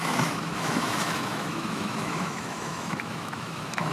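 Room tone of a courtroom picked up through the audio feed: a steady, low hiss with no distinct event.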